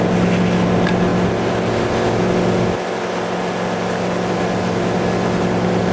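Ski tow boat's engine running steady at slalom towing speed, heard from on board over the rush of water and wind. About halfway through, the low end of the drone briefly drops away and the level dips, then it returns.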